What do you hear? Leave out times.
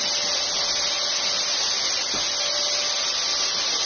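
Canister vacuum cleaner running steadily while its floor head is worked over a rug: an even, high-pitched rushing hiss with a faint whine beneath it.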